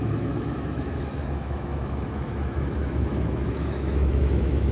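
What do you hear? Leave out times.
Outdoor air conditioner and heat pump units running: a steady hum of fans and compressors.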